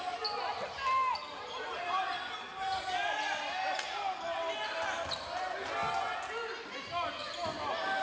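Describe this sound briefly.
A basketball being dribbled on a hardwood gym floor during live play, with players' and spectators' voices carrying through the gym.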